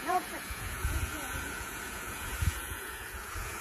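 Garden hose spray nozzle, on its shower setting, running water into a filled plastic water table: a steady splashing hiss with a few low bumps.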